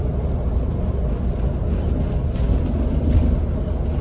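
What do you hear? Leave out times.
Inside a Scania Citywide articulated city bus under way: steady low engine and road rumble.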